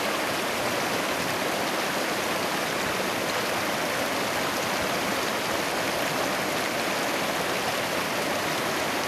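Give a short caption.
Steady rushing of flowing water, an even hiss without pauses or strokes.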